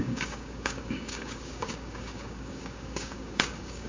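Deck of tarot cards being shuffled and handled in the hand: a run of light, sharp card snaps, about seven spread unevenly, the loudest about three and a half seconds in.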